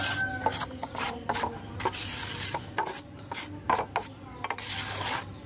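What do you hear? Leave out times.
Metal knife blade scraping and stirring wet white cement paste against the sides of a steel bowl, in quick irregular strokes, as the cement and water are mixed into a paste.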